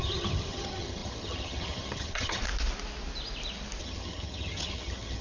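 Forest ambience with a fly buzzing past at the start, fading out within the first second. A few sharp clicks come quickly together about two and a half seconds in, and faint short bird chirps sound near the end.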